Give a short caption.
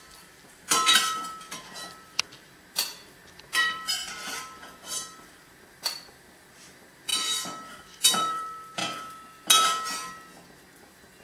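Slotted metal spatula scooping peas out of a nonstick pot and knocking them off into a bowl: a series of sharp metal clinks and scrapes, about a dozen, each ringing briefly.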